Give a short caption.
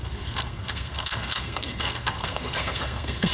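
Sharp plastic clicks of a 3x3 speedcube being turned with the feet: about five separate clicks at uneven spacing.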